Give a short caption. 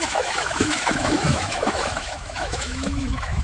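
Water splashing and sloshing as hands and legs move through a shallow, stony stream.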